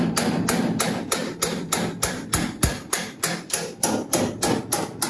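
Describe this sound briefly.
A hammer tapping a hand chisel along a sheet-metal body panel to cut a bead line.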